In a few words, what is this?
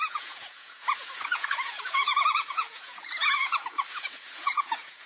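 wild dog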